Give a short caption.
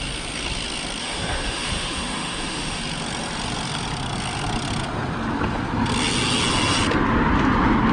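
Wind rumbling on the microphone over tyre and road noise from a road bike ridden along a street.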